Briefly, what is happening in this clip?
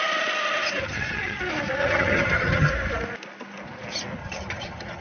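A 1/10-scale RC rock crawler's electric motor whining as it climbs the rocks.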